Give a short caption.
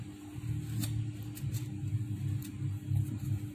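Paper petals and a plastic glue bottle handled on a tabletop while petals are glued onto a paper flower: faint ticks and rustles.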